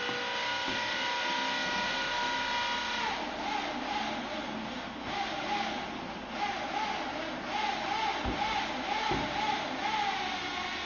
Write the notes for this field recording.
today is Lithuanias National Day. some concert heard in the distance and people still working at home...